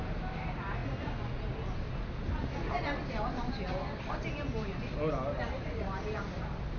walking in the traditional market, Traffic Sound
Yilan County, Taiwan